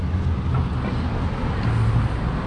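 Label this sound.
traffic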